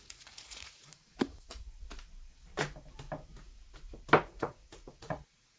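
Hands pressing and working bread dough on a wooden board: a run of dull knocks and thumps over a low rumble, the loudest about four seconds in, stopping suddenly near the end.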